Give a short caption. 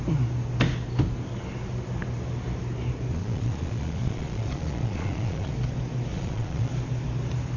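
Steady low mechanical hum, with a few light clicks and taps scattered through it.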